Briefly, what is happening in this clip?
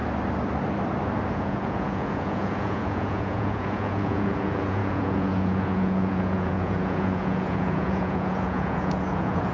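Steady city traffic noise, with the low hum of passing vehicles' engines rising and fading a few times.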